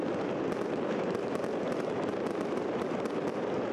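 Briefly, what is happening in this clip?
Professional fireworks display: a dense, unbroken barrage of launches and bursting shells, the bangs and crackles following too fast to separate.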